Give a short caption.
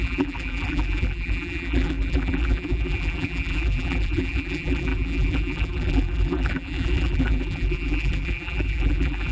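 Wind buffeting the microphone and knobby mountain-bike tyres rumbling over a dirt trail on a fast downhill run.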